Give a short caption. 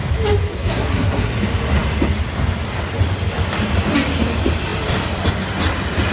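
Long freight train's wagons rolling past: a steady low rumble of wheels on rail.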